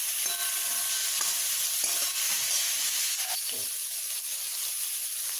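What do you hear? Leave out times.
Potato, pea and brinjal bhaji sizzling in oil in a kadhai, with a steady hiss. A steel ladle scrapes and knocks against the pan as the vegetables are stirred.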